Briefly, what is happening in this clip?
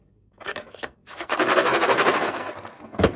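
Close-up handling of rubber balloons filled with glitter over slime: scattered rubbing and crackling rustles.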